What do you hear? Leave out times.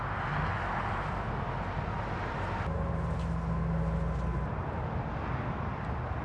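A vehicle engine running steadily over outdoor noise.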